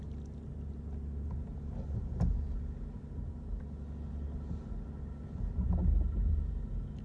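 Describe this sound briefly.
Steady low rumble with a faint hum on board a plastic fishing kayak at sea, broken by a few sharp knocks and clicks as gear is handled.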